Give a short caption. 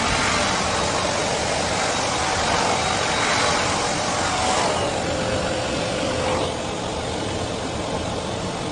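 Hand-held hair dryer running: a steady rush of air over a motor whine.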